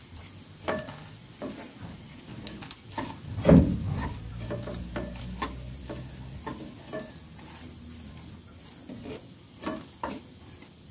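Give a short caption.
Moringa leaf pakoras sizzling in hot oil in a nonstick pan, with a wooden spatula clicking, scraping and knocking against the pan as they are turned and lifted out.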